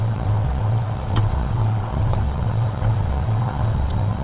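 Cessna 310's twin piston engines idling with the aircraft stopped on the ramp, heard from inside the cabin as a low steady drone that throbs a few times a second.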